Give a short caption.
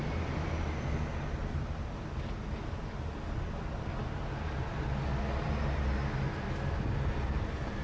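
City street traffic.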